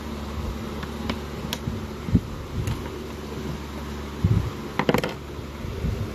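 Electric fan running with a steady hum, with soft knocks and a few sharper clicks, the loudest about five seconds in, as syrup-soaked bread slices are laid in a ceramic bowl.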